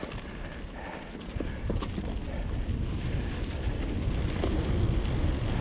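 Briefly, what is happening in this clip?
Mountain bike riding over a rough off-road trail.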